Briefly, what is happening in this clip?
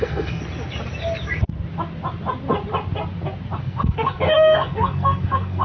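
A flock of free-range chickens clucking steadily as they feed.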